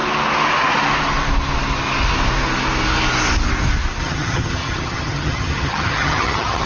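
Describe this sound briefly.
Tram running along the track: an electric motor hum over a low rumble of wheels on rails.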